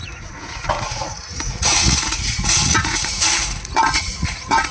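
Perforated metal skimmer scraping dry-roasted spices (coriander seeds, peppercorns, dried red chillies, curry leaves) out of an aluminium pot onto a steel plate, with scraping and rattling and two sharp metal clinks near the end.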